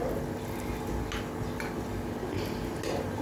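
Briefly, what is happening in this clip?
Occasional sharp clinks of a metal ladle against a stainless steel pot and glass jar as hot peach jam is spooned into the jar.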